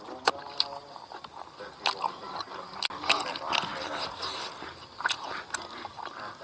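Close mouth sounds of a person eating rice and smoked catfish by hand: chewing, with sharp wet lip smacks and finger-sucking clicks several times. A short hum of the voice comes about half a second in.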